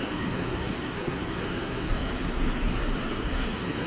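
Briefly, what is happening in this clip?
Steady rush of whitewater from a rain-swollen creek.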